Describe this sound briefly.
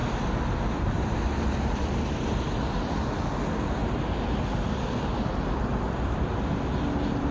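Urban road traffic: a steady wash of passing vehicles.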